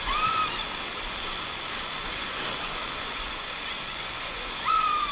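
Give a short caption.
River rapids rushing and splashing around an inflatable raft as it runs through white water.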